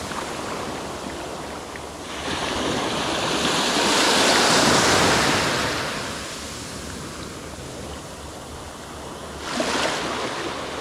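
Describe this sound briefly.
Ocean waves breaking on the beach.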